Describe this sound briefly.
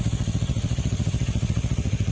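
Yamaha MT-03's 321 cc parallel-twin engine idling steadily through a Yoshimura R11 slip-on muffler. It gives an even, low exhaust putter that holds a constant pitch.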